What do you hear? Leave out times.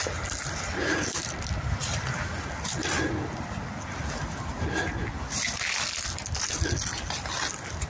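Rustling and crackling of cut leafy branches and twigs, irregular, as someone moves through them.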